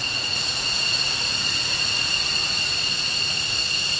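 Jet aircraft engines running: a steady high whine of several tones over a continuous rushing noise and low rumble.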